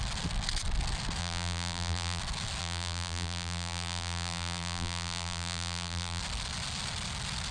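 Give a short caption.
Steady wind rumble and hiss on the microphone.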